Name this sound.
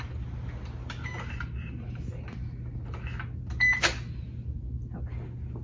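infusion pump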